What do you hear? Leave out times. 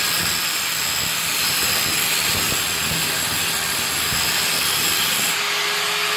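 Electric angle grinder running under load, its disc grinding rust off the top of an old steel railroad rail: a steady motor whine under a harsh, hissing grind.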